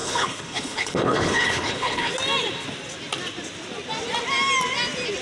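A field hockey stick striking the ball once, hard, about a second in: a loud sharp crack with a short ring. Players' calls and shouts go on around it.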